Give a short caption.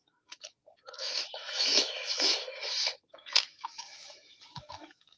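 Close-miked eating sounds: wet chewing of a steamed chicken momo in short, irregular bursts.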